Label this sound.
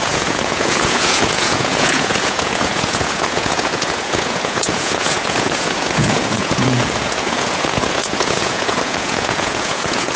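sleeping pad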